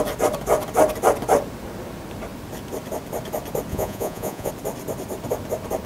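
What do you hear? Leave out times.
Pencil hatching on drawing paper.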